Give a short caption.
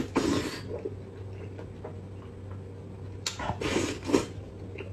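Close-miked eating.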